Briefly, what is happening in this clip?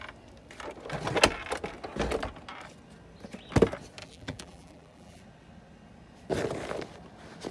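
Kenmore Intuition upright vacuum running with a steady whine.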